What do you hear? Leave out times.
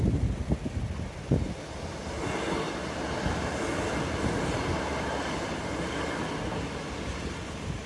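Road traffic at a level crossing with wind buffeting the microphone.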